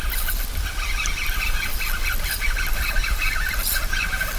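Birds calling in the background, many short calls overlapping, over a low steady rumble.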